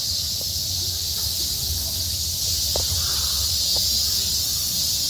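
Steady outdoor ambience: a high-pitched hiss and a low rumble, with a few very short, faint chirps or ticks scattered through.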